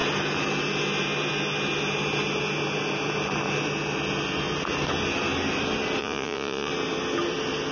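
A steady low hum over faint hiss, with one brief faint click about four and a half seconds in.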